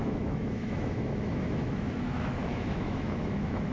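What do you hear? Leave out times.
Wind rushing over the microphone of a moving motorcycle, with the bike's engine humming steadily underneath at a constant cruising speed.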